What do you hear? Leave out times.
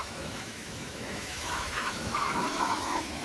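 Pressure washer's high-pressure water jet spraying a foam-covered car's glass and panels: a loud, continuous hiss that shifts in tone as the spray moves over different surfaces.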